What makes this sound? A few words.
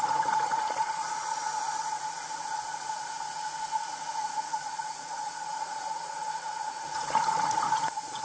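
bubbles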